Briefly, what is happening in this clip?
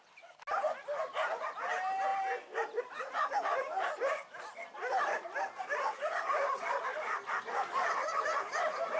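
A large group of kennel dogs barking and yelping all at once, a dense, continuous chorus of many overlapping voices.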